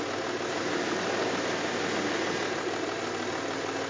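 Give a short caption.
2000 Audi A6's 2.8-litre V6 engine running steadily.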